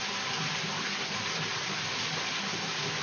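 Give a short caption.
Steady rush of a small waterfall and stream of water, even and loud.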